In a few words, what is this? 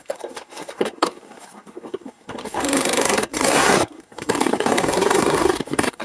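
hand tool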